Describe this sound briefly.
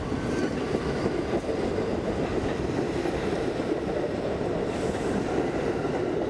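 New York City Subway train of R46 cars rolling past along the platform, steel wheels clattering over the rail joints with some wheel squeal.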